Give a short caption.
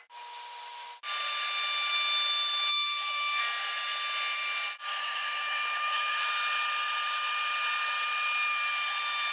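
Woodworking power tools cutting and shaping maple stock, heard as several separate shots that start and stop abruptly.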